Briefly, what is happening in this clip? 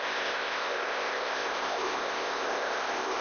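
Volvo FMX tipper truck driving through wet mud and puddles.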